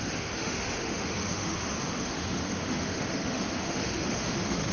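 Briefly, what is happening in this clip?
Steady rain falling, an even hiss.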